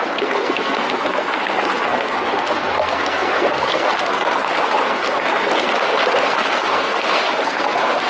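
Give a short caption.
A spate river running high, its water rushing steadily over stones.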